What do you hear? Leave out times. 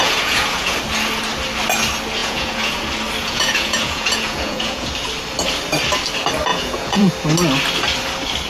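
Metal fork and spoon clinking and scraping on ceramic plates as people eat, in a dozen or so separate sharp clinks.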